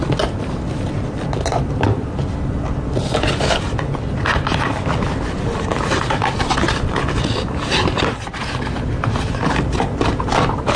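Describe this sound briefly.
Hands unpacking a power bank from a cardboard box and plastic tray: scattered clicks, taps and light rustling and scraping of the packaging.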